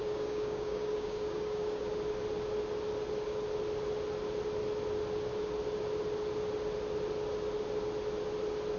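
Steady background hum: one constant mid-pitched tone over an even hiss, unchanging throughout.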